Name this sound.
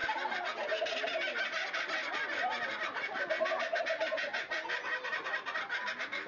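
kookaburra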